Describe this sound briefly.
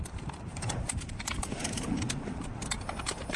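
Small metal tools and parts clinking and rattling during hand work in a stripped car's bare rear cargo area: irregular sharp clicks.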